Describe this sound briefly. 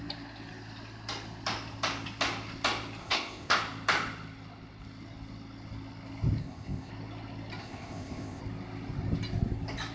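Doosan mini excavator's diesel engine running steadily as it digs earth and rubble.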